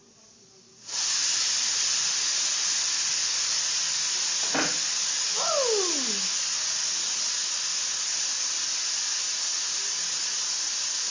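A loud, steady hiss comes on suddenly about a second in and keeps going, with a single sharp click near the middle and a brief falling tone just after it.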